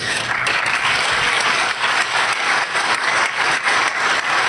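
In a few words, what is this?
audience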